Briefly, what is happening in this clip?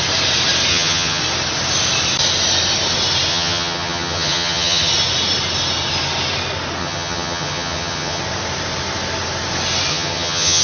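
Automatic double-wire chain link fence machine running: a steady motor hum under the scraping, rubbing sound of steel wire being bent and woven into diamond mesh, which swells and eases several times.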